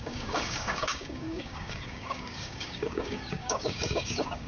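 A pigeon pecking at mixed grain in a wire cage: quick faint taps, a rapid run of them in the second half, with chickens clucking faintly in the background.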